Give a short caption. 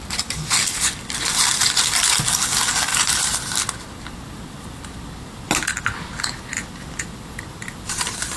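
Thin foil wrapper of a Furuta Choco Egg crinkling and tearing faintly as it is peeled off the chocolate egg by hand, in many small crackles.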